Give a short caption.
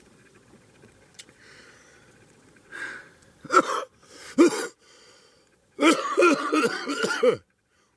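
A man coughing hard after drawing on a smoke.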